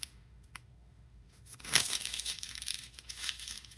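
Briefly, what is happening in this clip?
Plastic blind-bag wrapper crinkled and torn open by hand, in a run of crackles.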